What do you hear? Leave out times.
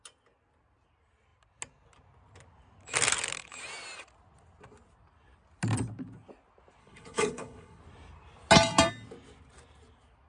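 Cordless power driver running in short bursts, spinning nuts off the cylinder-head shroud of a Wisconsin engine, with metal clinks between bursts.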